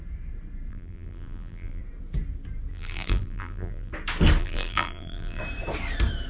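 Dough being divided on a kitchen counter: a few separate knocks and taps, and a brief falling squeak about four and a half seconds in.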